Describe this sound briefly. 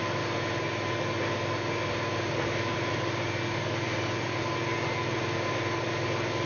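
Steady mechanical room hum with several fixed tones.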